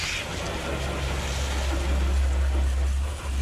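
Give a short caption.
Garden hose spray nozzle rinsing a Corvette C6's wheel and wheel well.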